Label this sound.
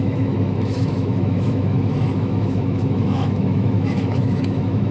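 knife chopping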